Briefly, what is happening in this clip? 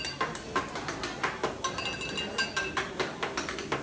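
Metal teppanyaki utensils, a steel spatula and metal shaker, clanking and tapping against each other and the steel hotplate in quick, uneven clinks, with a ringing metallic note between some of the strikes.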